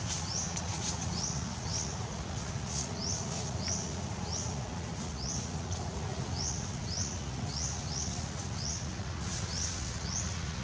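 Forest ambience: a short, high chirp that rises in pitch, repeated one to three times a second from an unseen animal, over a steady low rumble.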